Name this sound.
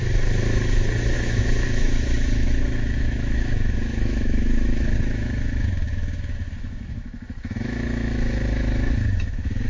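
motorcycle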